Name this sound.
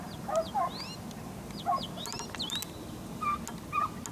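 dog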